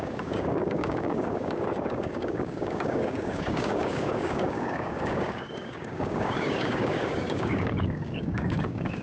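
Strong wind buffeting the microphone over choppy water, with waves slapping and splashing against the bow of a small pedal-driven boat.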